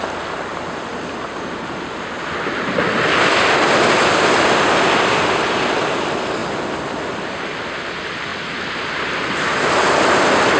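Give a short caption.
Surf breaking on a pebble-and-cobble beach.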